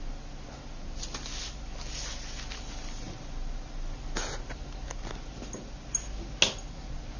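A calligraphy ink brush working on paper: soft swishes of strokes and several sharp clicks, the loudest two about two seconds apart near the middle, over a steady low hum.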